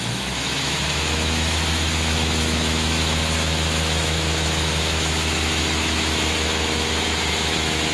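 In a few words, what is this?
diesel train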